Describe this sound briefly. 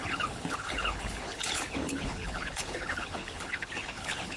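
A flock of young quails chirping and peeping.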